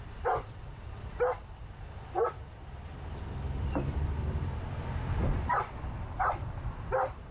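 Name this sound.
dog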